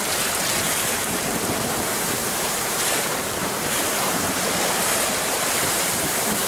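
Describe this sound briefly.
Wind buffeting the microphone over the steady rush of sea waves, heard from a boat at sea.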